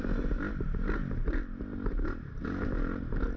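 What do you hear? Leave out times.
Off-road dirt bike engine being ridden hard, its revs rising and falling constantly with throttle changes, along with rattling and scraping from the bike.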